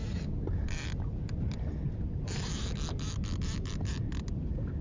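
Fishing reel working against a hooked striped bass, clicking mechanically, with a run of rapid, irregular clicks about halfway through, over a low steady rumble.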